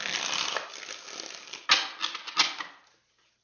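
A tarot deck being shuffled by hand: about a second of rustling cards, then two sharp card snaps about one and a half seconds in, dying away to quiet near the end.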